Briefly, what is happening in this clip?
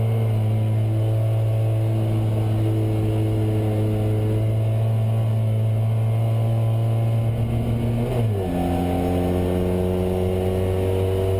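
Fiat 126p race car's air-cooled two-cylinder engine running hard at high revs, heard from inside the cabin.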